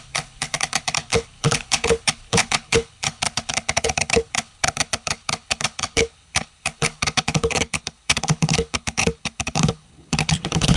Sound effects > Objects / House appliances
Beyblade Plastic-packaging
plastic, rubbing, Beyblade-X, SM57, Beyblade, Dare2025-08, metal, FR-AV2, Shure, Tascam, Dare2025-Friction